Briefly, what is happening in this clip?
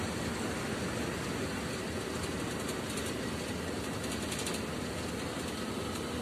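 Cab noise of a moving lorry: the engine's steady drone blended with road and wind noise in a dust storm.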